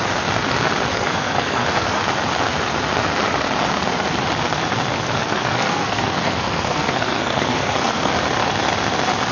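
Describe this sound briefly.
Steady downpour of rain, mixed with the rush of floodwater churning through a concrete drainage channel.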